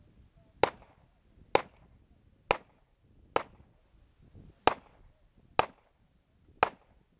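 Handgun fired eight times at a steady pace, about one shot a second. Each shot is a sharp crack with a short echo after it.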